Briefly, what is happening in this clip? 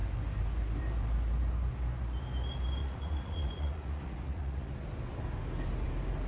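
A steady low rumble.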